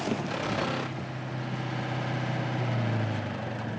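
An engine running steadily with a low hum under a wash of noise; the hum grows a little stronger about three seconds in.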